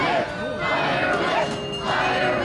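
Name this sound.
whip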